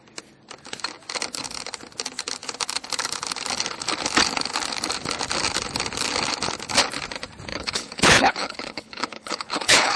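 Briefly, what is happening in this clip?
Handling noise from a Nerf Quadshot blaster and the camera mounted on it, swinging as it is carried.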